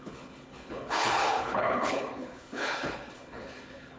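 A man breathing hard and forcefully through his nose and mouth while bracing under a heavy barbell before a squat. There are three sharp breaths, the loudest about a second in and a weaker one near the end.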